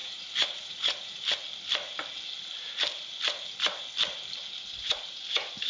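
Chef's knife chopping leek on a wooden cutting board, about two strokes a second with a short pause near the middle, over the steady sizzle of bacon frying in olive oil in a saucepan.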